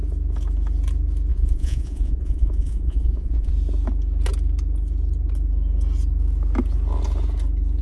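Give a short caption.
Steady low rumble and hum inside a car's cabin, with scattered small clicks and rustles as a sandwich is handled and bitten into.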